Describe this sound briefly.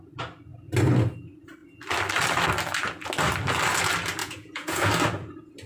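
Kitchen handling sounds: a stainless steel pot, its lid and utensils clinking and knocking irregularly.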